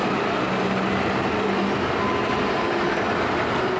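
Scale RC Mercedes-Benz truck's sound module playing a steady diesel engine hum as the tractor unit creeps forward with its low-loader trailer, over a constant hall background noise.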